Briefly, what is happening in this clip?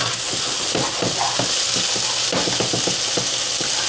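Ground chicken sizzling in oil in a hot nonstick frying pan.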